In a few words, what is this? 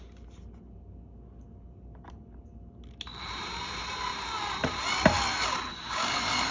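cordless drill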